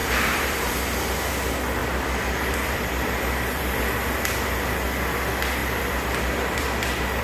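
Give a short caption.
Hydraulic power pack's electric motor and pump running steadily with a low hum while the pusher's cylinders slowly extend, their speed set by a flow control valve.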